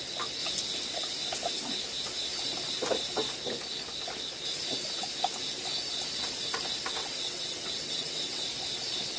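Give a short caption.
Dogs eating ramen out of a metal pot.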